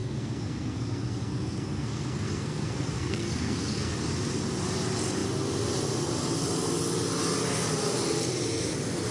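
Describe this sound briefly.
A pack of USRA limited modified dirt-track race cars running at speed, their V8 engines droning together loudly, with revs rising and falling as cars go past.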